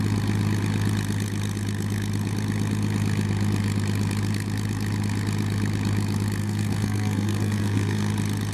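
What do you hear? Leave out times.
The twin Rolls-Royce Merlin V12 piston engines of a de Havilland DH-98 Mosquito running at idle.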